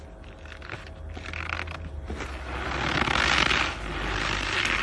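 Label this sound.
cornstarch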